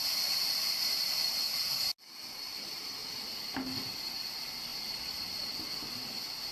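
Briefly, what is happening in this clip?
Large band sawmill running steadily, a hiss with a high whine, not cutting.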